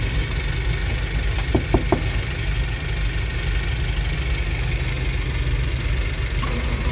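Caterpillar 320D excavator's C6.4 diesel engine cranking and starting, with a steady rumble that settles into running from about six and a half seconds in. It is a start after a faulty fuel rail pressure sensor had kept the engine from starting.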